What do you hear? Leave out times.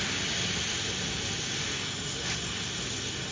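Oxy-fuel gas cutting torch hissing steadily as its flame and oxygen jet cut through a steel pipe.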